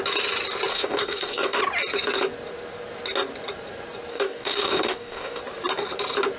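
Sandpaper block rubbed by hand along the edge of an old barn-wood board, rounding off splintery edges and corners: a run of scratchy strokes for a couple of seconds, then a few shorter strokes after a pause.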